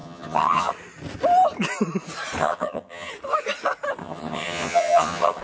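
Excited shrieks, gasps and laughter from a few people, short cries with swooping pitch, as someone flips off a ledge into deep snow.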